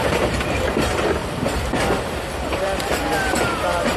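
Train running along the track, heard from on board: a steady rumble with a few sharp clacks of the wheels over rail joints.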